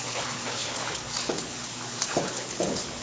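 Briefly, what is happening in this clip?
Dry-erase marker writing on a whiteboard.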